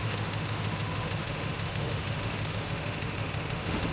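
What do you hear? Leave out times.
Engine running steadily with a low hum.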